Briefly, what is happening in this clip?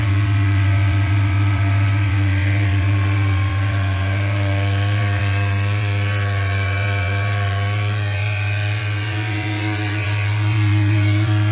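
Small DC motor of a toy magnet-driven flapper paddle boat running steadily, a buzzing hum with many overtones that wavers slightly in pitch. It is a bit noisy because it is running on a lithium-ion battery.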